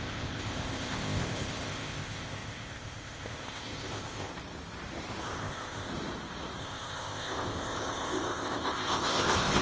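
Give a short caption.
Surf washing onto a sandy beach in slow swells, with wind on the microphone.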